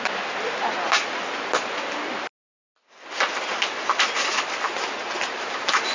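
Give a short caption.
Raindrops tapping on a tent with a steady rain hiss.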